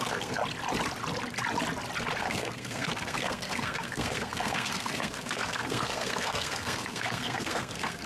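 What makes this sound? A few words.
water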